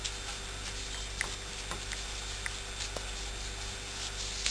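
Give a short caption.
Steady low hum and hiss of the recording, with a few faint, irregular light ticks as a metal crochet hook works red yarn in short single-crochet stitches.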